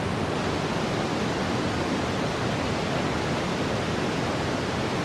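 Steady, even hiss of recording noise, with no other sound in it.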